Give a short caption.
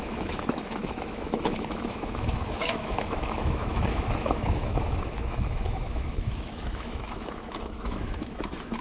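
Mountain bike descending a rough dirt and rock trail: tyres rolling and bumping over the ground while the bike rattles and clicks, under wind rumble on the microphone.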